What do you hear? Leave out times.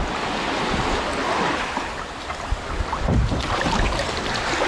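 Water splashing and lapping around a plastic kayak as it is paddled into the shallows of a sandy beach, with wind on the microphone. A few sharp knocks stand out.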